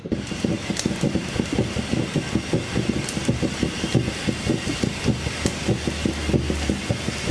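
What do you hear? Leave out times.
Wilesco D24 toy steam engine running.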